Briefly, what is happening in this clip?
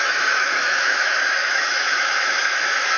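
A steady, loud hiss that holds an even level throughout, with no strokes or changes.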